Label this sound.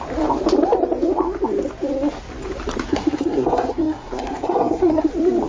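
birds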